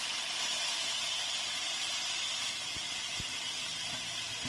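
Wet ground spice pastes sizzling in hot mustard oil in a kadai: a steady hiss that slowly eases off.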